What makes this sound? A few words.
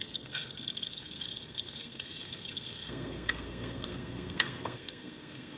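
frying pan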